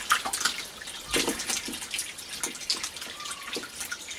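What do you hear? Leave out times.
Irregular small splashes and drips of water in a shallow tank of catfish. The fish thrash at the surface during a water change.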